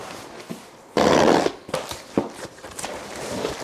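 A cardboard box is set on a stone countertop and opened. A loud half-second rush of cardboard noise comes about a second in, then several sharp knocks and the rustle of box flaps and plastic packaging.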